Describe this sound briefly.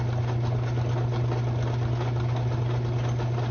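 Kenmore 158.17740 sewing machine running steadily as it sews a zigzag stretch stitch: an even motor hum with rapid needle strokes.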